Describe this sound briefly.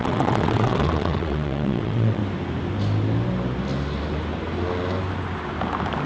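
Cars passing on a city street.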